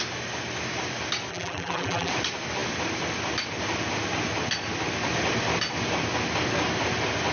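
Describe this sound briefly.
Bandsaw sawmill running and sawing through a large trembesi (rain tree) log.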